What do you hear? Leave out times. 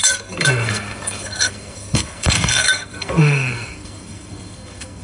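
Plastic bucket knocking and clinking as it is pushed into place under a car to catch draining engine oil.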